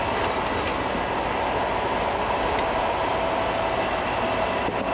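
Steady machine noise, an even hiss and rumble with two faint whining tones held throughout, and a couple of faint knocks.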